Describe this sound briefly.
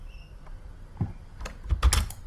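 Computer keyboard keys pressed at irregular intervals for Blender shortcuts, single clicks and taps with a few louder strokes, over a low steady hum.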